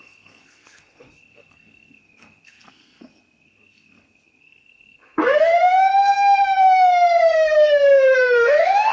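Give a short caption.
Ford ambulance's siren sounding one wail.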